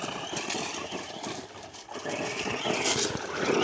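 Radio-controlled monster truck driving over dirt and dry leaves: its motor whining and its tyres crunching and scattering debris, getting louder about three seconds in.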